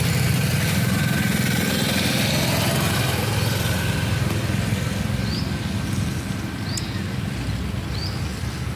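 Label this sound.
vehicle engine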